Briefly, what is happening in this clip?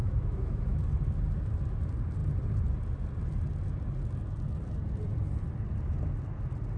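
Steady low rumble of a car's tyres and engine heard from inside the cabin while driving on a snow-covered road.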